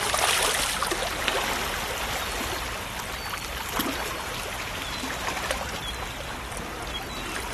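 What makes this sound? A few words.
water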